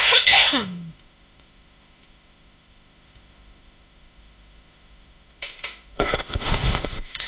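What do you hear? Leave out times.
A woman coughing, the lingering tail end of a cough.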